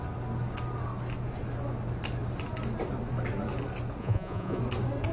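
Poker chips clicking as a player handles them on the table: sharp, irregular clicks, several in quick clusters. A steady low hum runs underneath.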